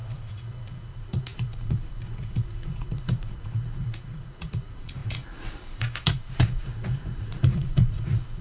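Scattered small plastic clicks and taps as fingers work a bar off a Tamiya M07 Concept RC car chassis, with a steady low hum underneath.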